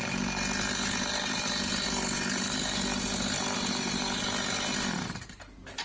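Small power saw running steadily as it cuts into the top of a coconut palm trunk, then stopping and winding down a little over four and a half seconds in.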